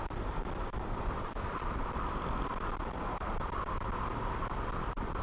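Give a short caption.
A motorcycle cruising at steady speed: engine running under a loud, unbroken rush of wind and road noise on the onboard microphone.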